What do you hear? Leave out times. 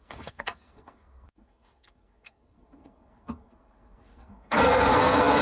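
A bench drill press running and boring into a small wooden pen blank held in locking pliers.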